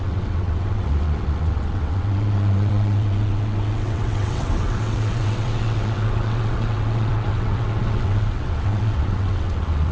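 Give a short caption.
1979 Alfa Romeo Alfetta's engine, heard from inside the cabin, pulling through the gears.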